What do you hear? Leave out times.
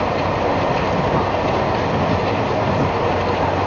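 Nankai 2000 series electric train, fitted with early Hitachi GTO VVVF inverters, running at steady speed, heard from inside the car. A continuous rumble of wheels on the rails rides over a low steady hum.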